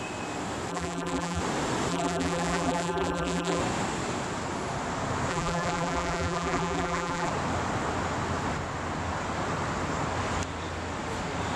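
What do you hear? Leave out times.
Steady drone of car engines and traffic noise.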